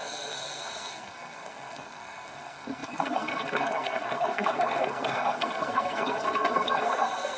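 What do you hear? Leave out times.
Scuba diver breathing through a regulator, heard underwater.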